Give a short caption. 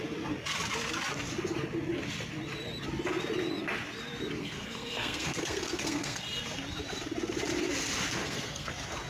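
A flock of domestic pigeons cooing over and over.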